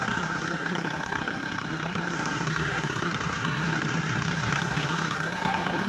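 A boat engine idling steadily, a constant low drone.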